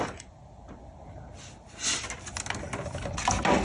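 Hands working the plastic air-intake parts in a car's engine bay: scattered rustles and light clicks, with one sharp click a little before the end.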